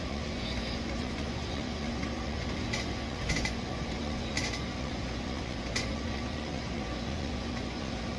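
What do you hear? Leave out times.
Steady mechanical hum with a constant low tone, and a few faint clicks.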